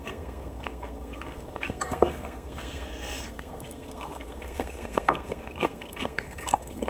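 Close-miked chewing and eating, with scattered small clicks and mouth smacks, loudest about two seconds in and several times between five and seven seconds, over a low steady hum.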